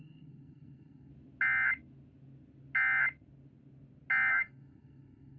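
Three short warbling data bursts about a second and a half apart: the Emergency Alert System end-of-message (EOM) code, which closes a Required Monthly Test, heard through a radio's speaker over a faint hum.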